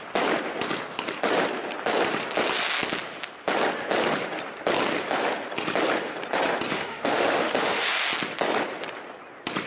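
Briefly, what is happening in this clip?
Fireworks display.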